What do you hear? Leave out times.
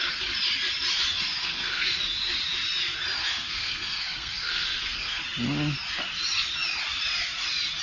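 Many small birds chirping and twittering together in a dense chorus from the aviaries.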